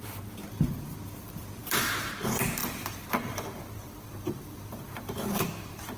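A handful of light clicks and knocks from a wooden trim strip and pencil being handled against a wooden cabinet while the strip is marked, the sharpest about two seconds in.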